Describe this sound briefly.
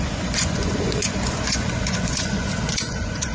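Irregular sharp metallic clicks and clinks as a semi-automatic pistol is handled in gloved hands close to the microphone, over a steady low rumble.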